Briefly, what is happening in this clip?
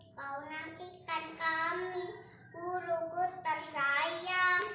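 A young child singing alone without accompaniment, phrase after phrase with short breaths between.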